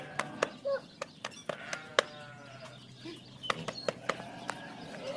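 A young goat bleating about one and a half seconds in, among scattered sharp clicks and taps.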